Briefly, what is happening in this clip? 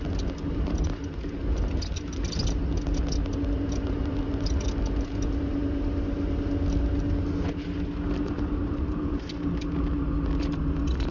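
A car driving at road speed, heard from inside the cabin: a steady low rumble with a constant droning hum, and scattered light ticks and knocks.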